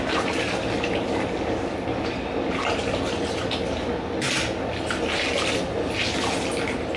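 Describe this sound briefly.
Dishes and utensils clinking and clattering at a kitchen sink over steady running water, with scattered knocks.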